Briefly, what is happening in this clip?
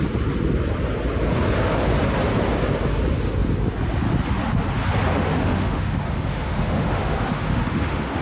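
Small waves breaking and washing up a pebble beach.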